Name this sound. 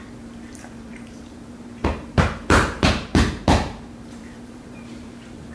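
thumps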